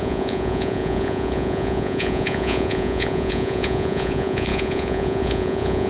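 Cat licking paste from a tube: faint, quick, wet tongue and lip clicks, mostly in the middle, over a steady low hum.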